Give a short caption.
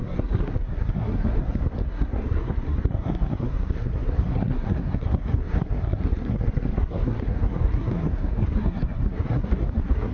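Steady, loud wind rush over the microphone of a GoPro Hero 3 riding on a Multiplex Cularis RC glider in flight, a heavy low rumble with no steady motor tone in it.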